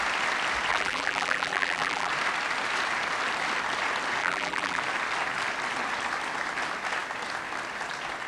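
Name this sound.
audience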